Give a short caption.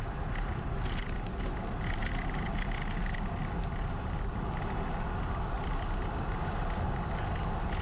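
Steady wind noise buffeting a GoPro microphone on a moving road bicycle, with a heavy low rumble.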